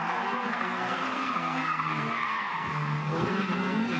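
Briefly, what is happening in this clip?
Small hatchback race car's engine revving, rising and falling in pitch repeatedly, with tyres squealing on tarmac as it is driven hard through turns.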